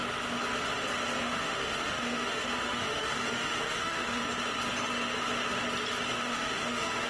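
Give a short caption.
Electric stand mixer running steadily with its paddle beating butter, sugar, eggs and vanilla: an even motor hum with a steady low tone.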